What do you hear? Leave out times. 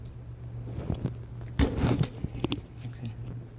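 Scissors snipping the straps that hold a flat knitting machine's belts and carriage.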